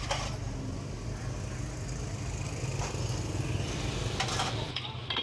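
A steady low engine hum with a few short metallic clinks of utensils against steel pots.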